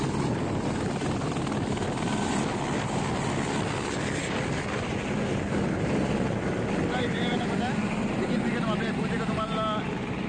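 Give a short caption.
A helicopter running nearby.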